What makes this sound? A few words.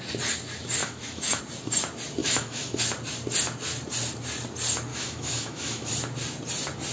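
air pump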